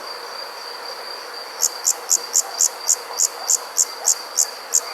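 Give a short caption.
Night insects calling: a steady high-pitched trill.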